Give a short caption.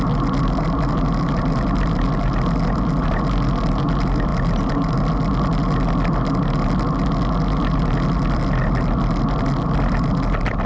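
Steady rush of wind over a bicycle-mounted camera's microphone, with road noise, while riding at about 30 km/h.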